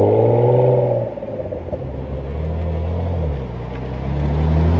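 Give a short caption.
Car engine revving and accelerating, its pitch rising and falling in several long sweeps.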